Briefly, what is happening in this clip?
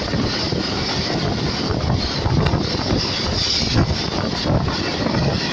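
Passenger train running at speed, heard from an open coach doorway.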